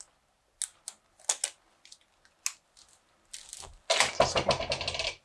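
Handling noise from a coiled white USB power-supply cable being untied: a few sharp little clicks and ticks as the tie is worked off, then a rustling, scraping stretch of about a second and a half as the cable is pulled out of its coil.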